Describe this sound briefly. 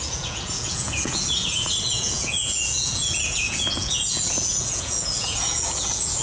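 Birds singing and chirping in woodland, many calls overlapping, over a steady high chirring.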